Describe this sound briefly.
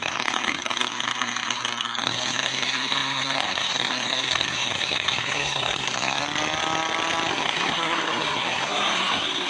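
Small petrol brush-cutter engine running hard, driving a 6 cm four-bladed propeller that churns and splashes water.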